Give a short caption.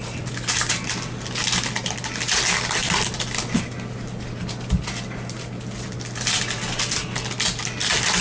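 Baseball card packs being opened and the cards handled: three spells of crisp rustling and clicking as wrappers are torn and cards slid and riffled, with a few single soft taps of a stack on the table. A steady low hum runs underneath.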